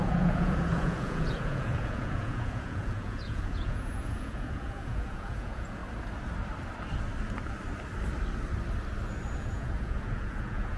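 Road traffic on a city street: a steady rumble of passing cars' engines and tyres. One vehicle's engine hum is loudest in the first second or so, then fades.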